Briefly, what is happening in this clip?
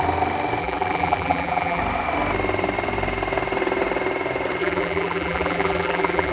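Milwaukee M18 FUEL brushless cordless jigsaw sawing a curve through a wooden board.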